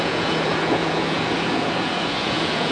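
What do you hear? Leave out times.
Sun Joe SPX-9009-PRO electric pressure washer running steadily, its motor-pump giving a constant hum under the hiss of the high-pressure spray striking a metal kitchen hood filter.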